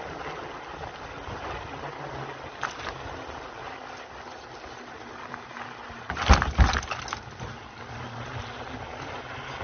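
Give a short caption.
Bicycle tyres rolling over the wooden deck boards of a floating dock: a steady rolling rumble with light clicks.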